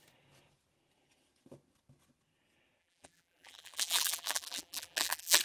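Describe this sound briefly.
O-Pee-Chee hockey card pack's foil wrapper being torn open and crinkled.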